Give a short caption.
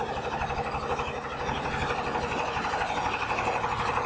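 Small boat engine running steadily.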